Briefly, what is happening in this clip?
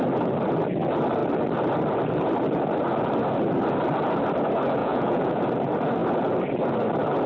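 Wind buffeting the microphone held out of an open window of a moving KiHa 205 diesel railcar, a steady loud rush with the railcar's running noise beneath it.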